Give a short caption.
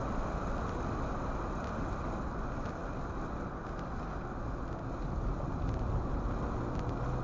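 Honda car driving, heard from inside the cabin: steady, loud road and engine noise.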